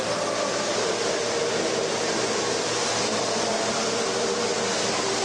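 O-gauge model trains running on the layout: a steady rumble of metal wheels on track with a wavering electric-motor hum.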